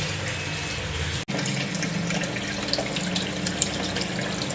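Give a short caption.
Aquarium filter water running and splashing steadily into the tank, with a steady low hum from the pump.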